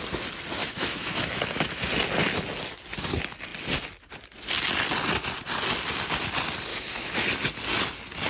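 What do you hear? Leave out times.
Tissue paper crinkling and rustling as it is handled, along with the cotton dust bag's fabric.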